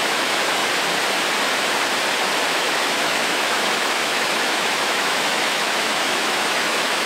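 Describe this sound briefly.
Water pouring over a two-tiered stone waterfall into a pool.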